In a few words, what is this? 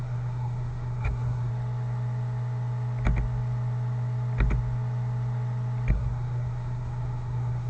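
computer mouse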